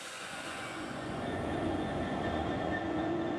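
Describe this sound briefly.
GBRf Class 66 diesel locomotive.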